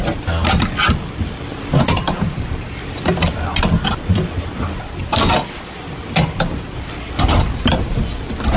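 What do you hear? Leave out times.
Clothes hangers clicking and knocking against a closet rail as garments are hung and pushed along, with cloth rustling; the clicks come irregularly.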